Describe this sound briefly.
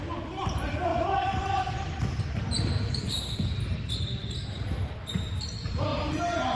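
Basketball being dribbled on a hardwood gym floor during a game, with repeated thuds, players' voices calling out, and the sound echoing around the large hall.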